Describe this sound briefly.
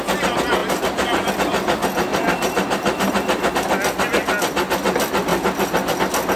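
Small narrow-gauge steam locomotive heard from its cab while running, with a rapid, even exhaust beat and the clatter of the engine.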